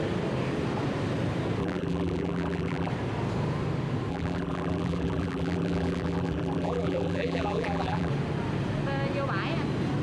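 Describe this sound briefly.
Steady road traffic noise, with indistinct voices in the background.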